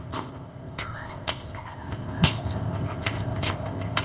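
Eating with a metal fork from a ceramic plate: a scatter of small irregular clicks and clinks as the fork meets the plate and the mouth, over a faint steady hum.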